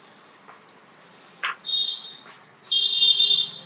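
A short high-pitched beep-like tone about two seconds in, then a louder, longer one lasting about a second near the end, over faint steady hiss and a few light clicks from an open microphone.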